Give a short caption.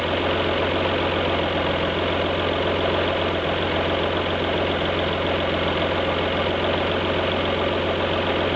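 Alfa Romeo GT's 3.2-litre V6 idling steadily with a misfire.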